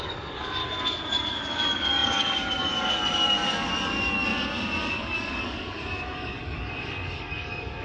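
An engine roar with a whine that slowly falls in pitch, starting a moment in after a brief gap and holding at a steady level.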